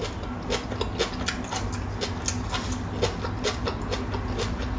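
Close-up chewing of crunchy fish roe from braised fish: a run of small, irregular crackling clicks, several a second.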